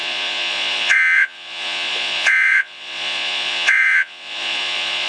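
NOAA Weather Radio end-of-message signal from a Midland weather radio: three short, identical bursts of warbling SAME data tones about a second and a half apart, over steady radio hiss, marking the end of the warning broadcast.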